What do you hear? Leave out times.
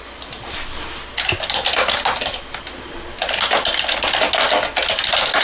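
Typing on a computer keyboard: two quick runs of key clicks.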